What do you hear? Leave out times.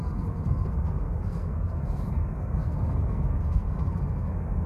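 Car driving up a paved mountain road: a steady low rumble of engine and tyre noise.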